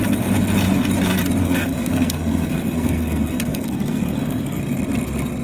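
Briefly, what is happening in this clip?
Hard plastic wheels of a children's wagon rolling over asphalt: a steady rumble with small clicks.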